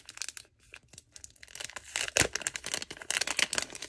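Clear cellophane sleeve crinkling and crackling as it is opened and a pad of sticky notes is pulled out. Scattered crackles at first, then denser crinkling from about halfway, with one sharper snap.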